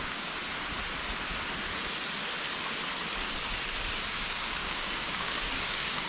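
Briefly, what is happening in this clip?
Waterfall rushing: a steady, even hiss of falling water, with a few soft knocks.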